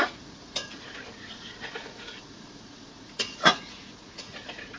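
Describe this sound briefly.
Chicken and potato curry sizzling in a steel wok while a metal spatula scrapes and clinks against the pan.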